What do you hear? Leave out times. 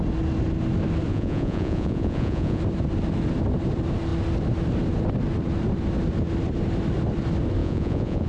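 Sport motorcycle cruising at road speed: wind buffeting the microphone over the steady drone of the engine, which holds a near-constant pitch.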